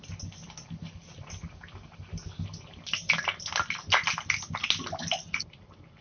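Masala vadas deep-frying in hot oil in a kadai with a soft, steady sizzle. About three seconds in, a steel slotted spoon turns them, and a loud burst of crackling and spattering follows for a couple of seconds before it stops sharply.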